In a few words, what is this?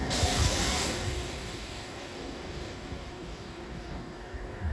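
train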